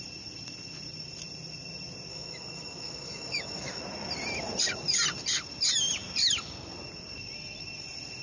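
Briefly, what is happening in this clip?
A young long-tailed macaque squealing.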